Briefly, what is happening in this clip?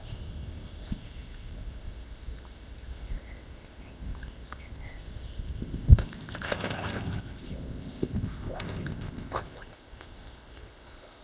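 Large fish splashing and slurping at the water surface as they take floating bread, in several irregular bursts over a low rumble.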